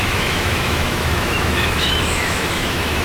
Cl., Bogotá, Colombia - Covid sunrise
Sunrise, May 26th 2020, during the COVID-19 quarantine. Lockdown had been eased, that is why your can hear cars passing by. But the bird songs are clear, and stronger than pre-quaratine times.
26 May, 04:47